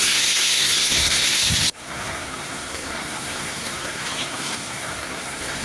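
Pork and chicken pieces sizzling loudly in a hot wok. About one and a half seconds in this cuts off abruptly to a quieter, steady bubbling of adobo sauce boiling down in the wok, with a few faint ticks.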